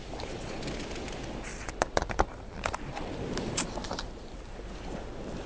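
A page of a hardcover picture book being turned and handled: a few soft papery clicks and rustles over a steady low hum.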